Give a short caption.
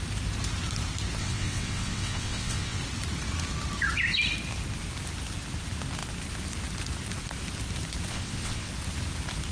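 Steady rain pattering on leaves and wet ground, with scattered sharp drip ticks.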